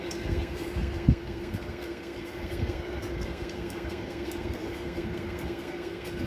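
Steady mechanical hum with one clear tone and a low rumble. There are a few soft low thumps about half a second in, the sharpest just before a second and a half.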